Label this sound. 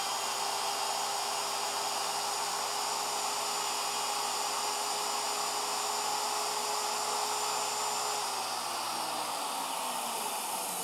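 router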